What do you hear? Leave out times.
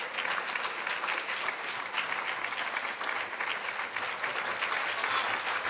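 Audience applauding.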